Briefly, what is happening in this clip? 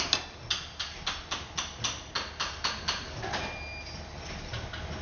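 Steady low machinery hum in a workshop.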